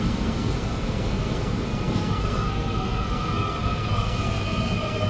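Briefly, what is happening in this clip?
Seoul Subway Line 2 electric train pulling into the station and braking to a stop: a steady rumble of wheels on rail with several motor whines slowly falling in pitch as it slows.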